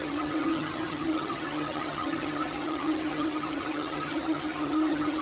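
Steady machine hum with an even hiss and a constant tone, with a soft low bump about a second in.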